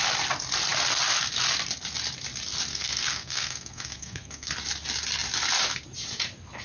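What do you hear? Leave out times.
Plastic packaging crinkling and rustling as it is handled, mixed with the rustle of a folded paper slip being pulled out and opened.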